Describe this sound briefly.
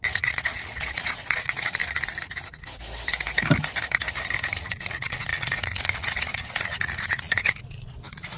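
Aerosol spray-paint can spraying onto a sheet-metal amplifier chassis: long steady hisses with brief breaks.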